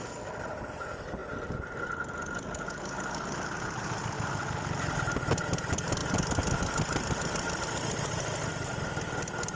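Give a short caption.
Škoda DK661's diesel engine idling steadily while warming up.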